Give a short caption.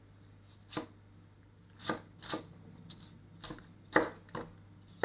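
230 mm Catcheside Forged Geometry gyuto chopping a tomato on a wooden cutting board.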